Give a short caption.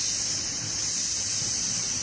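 Gravity-feed airbrush spraying paint.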